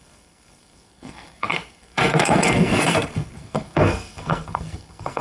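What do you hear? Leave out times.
Metal air-rifle parts and tools clinking, scraping and knocking against a wooden table as the gun is taken apart. The noises come in irregular clusters with pauses, and a few strikes leave a short metallic ring.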